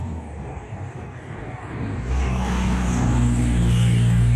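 Radio-controlled model PC-6 airplane flying overhead. Its motor's whine rises in pitch and then falls as it passes, over a low steady hum that grows louder about two seconds in.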